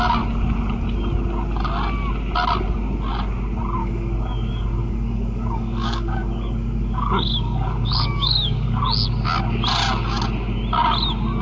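Common cranes calling: many short calls from several birds, some overlapping, coming more thickly in the second half. A steady low hum runs underneath.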